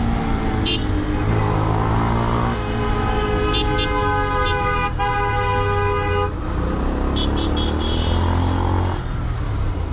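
Motorcycle with a modified exhaust running through traffic, its engine note rising and falling with the throttle. A vehicle horn sounds one long steady honk from about two and a half to six seconds in. A few short high beeps come in between.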